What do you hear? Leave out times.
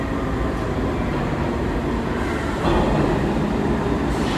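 Pullman Standard R46 subway train pulling into an underground station: a rumble of wheels on the rails, with the motors' whine falling in pitch as it slows.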